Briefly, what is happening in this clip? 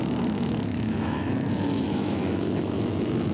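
Several flat-track racing motorcycle engines running on a dirt oval, their pitch rising and falling again and again as the riders throttle up and back off, with more than one engine heard at once.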